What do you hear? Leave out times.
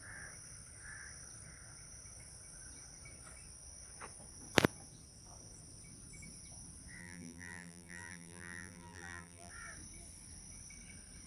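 Rural outdoor ambience: a steady high-pitched insect drone.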